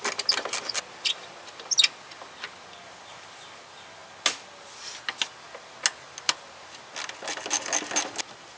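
Hand ratchet clicking in quick bursts with metal clinks, as the bolts around the perimeter of a heater box on a truck firewall are worked loose.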